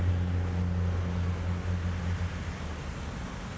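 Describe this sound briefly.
Cars driving along a flooded road, their tyres splashing through standing water, over a steady rushing noise.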